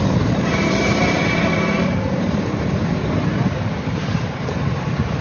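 A steady low mechanical rumble, with a sharp click near the end.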